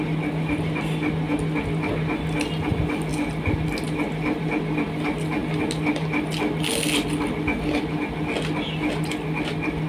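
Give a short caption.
Eating by hand: rice and curry squished and mixed on a plate, with chewing and scattered short clicks. Under it runs a steady mechanical hum that pulses rapidly.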